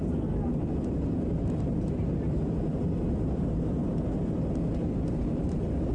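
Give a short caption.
Steady engine drone and rumble heard inside the cabin of an Airbus A319 on the ground, holding an even level with no rise in pitch.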